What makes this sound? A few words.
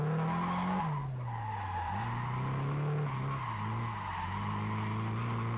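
car engine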